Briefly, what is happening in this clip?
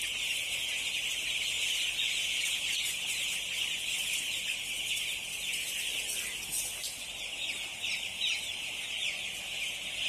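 Dense, continuous high peeping of a large flock of nine-day-old broiler chicks.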